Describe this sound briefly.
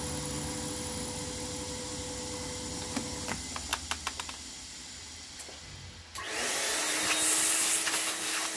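Milling machine running with a 4 mm slot drill cutting around a recess in a cast-iron axlebox.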